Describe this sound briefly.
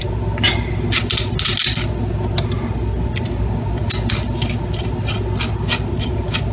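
Scattered light clicks and taps of hard 3D-printed plastic parts handled against each other, an end cap being fitted onto a linear bearing carriage, with a few louder clicks spread through. A steady low hum runs underneath.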